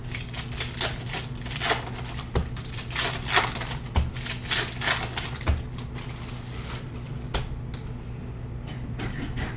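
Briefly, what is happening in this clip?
Panini Prizm retail trading-card pack being opened by hand: the foil wrapper crinkles as it is peeled.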